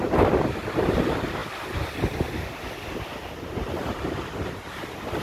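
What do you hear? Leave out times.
Gusty wind blowing across the microphone, surging and easing irregularly.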